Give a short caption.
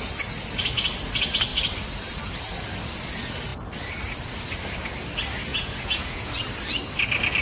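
Insects droning steadily with birds chirping in short bursts. The background shifts abruptly a few times where clips are joined.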